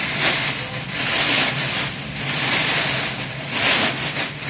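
A bag rustling and crinkling in irregular bursts as a tree skirt is packed back into it by hand, loudest about three and a half seconds in.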